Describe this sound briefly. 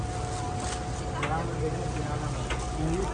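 Tour boat's motor running steadily, a low rumble with a steady whine over it, against a wash of water noise.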